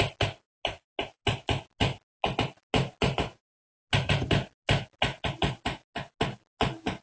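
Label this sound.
stylus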